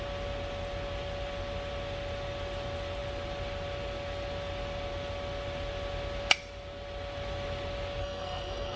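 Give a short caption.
TIG welder in use on a small stainless-steel fitting: a steady electrical hum from the machine.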